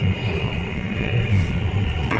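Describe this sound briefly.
Wooden spoon knocking against an aluminium pot of boiling rice.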